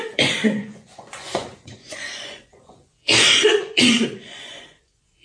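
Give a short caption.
A woman coughing in harsh fits.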